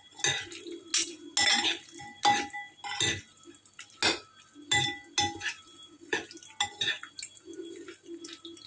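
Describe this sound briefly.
Metal utensils clinking against a ceramic bowl as boiled green beans are stirred and tossed for a salad: a string of light, irregular clinks, each with a brief ring.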